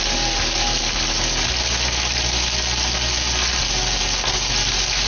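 Sablefish (black cod) portions frying skin side down in olive oil in a cast-iron skillet, a steady sizzle.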